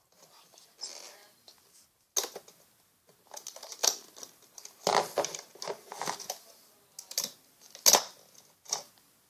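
Irregular clicks and taps of a plastic hook and rubber loom bands being worked on a plastic loom, starting about two and a half seconds in and loudest near the middle.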